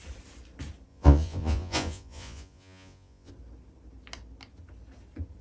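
Handling noise: a run of knocks and clicks, loudest in a cluster about a second in, then a few light scattered ticks.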